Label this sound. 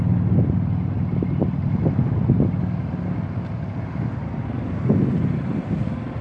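motorcycle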